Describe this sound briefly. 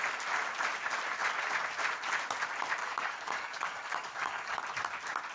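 Audience applauding.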